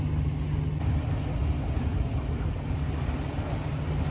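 A 50 m Heesen motor yacht's diesel engines idling with a steady low rumble while she is held stern-to at the quay.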